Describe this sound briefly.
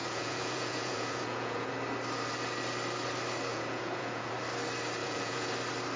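A 60-grit zirconia belt on a 1x72 belt-grinder conversion of a hydraulic surface grinder, grinding a W2 steel blade over a 5-inch serrated contact wheel.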